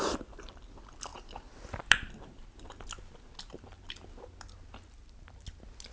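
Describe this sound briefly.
A person eating ramen close to a clip-on microphone: noodles slurped and chewed.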